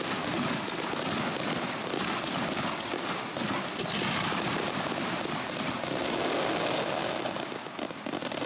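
Star mine fireworks barrage: shells launching and bursting in quick succession, their reports and crackles overlapping into one dense, continuous din.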